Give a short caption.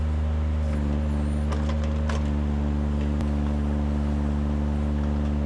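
Kranman Bison 11 000 forwarder's engine running steadily while its crane swings the Jobo ST35 harvester head across, with a few light clicks from the crane and head.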